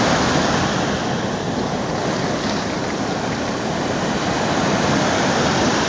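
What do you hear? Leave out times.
Sea surf breaking and washing up the beach in a steady rush of foam.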